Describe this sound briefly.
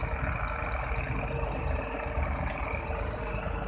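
Scania P380 heavy-haul truck engine running at low, steady revs as it slowly pulls a heavily loaded multi-axle trailer.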